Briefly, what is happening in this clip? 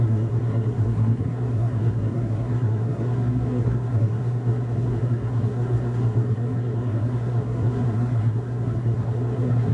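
A steady machine drone with a strong low hum and several steady tones over it, unchanging throughout, like an electric fan or blower running.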